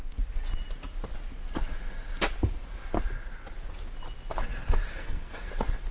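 Footsteps of a hiker walking on a dirt and stone forest trail: irregular steps and scuffs over a steady low rumble on the microphone.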